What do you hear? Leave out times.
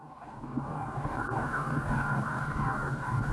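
An underwater camera's own microphone sinking through the lake water under the ice.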